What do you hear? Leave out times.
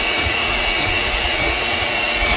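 Electric hand mixer running steadily, its wire beaters whipping a thick cream mixture in a glass bowl.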